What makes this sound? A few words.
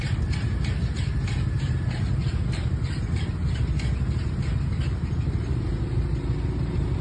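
scooter traffic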